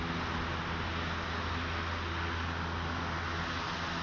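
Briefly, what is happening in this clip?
U.S. Navy LCAC air-cushion landing craft under way, its gas turbines and ducted propellers running at full power in a loud, steady drone with a low hum under a rushing roar of air.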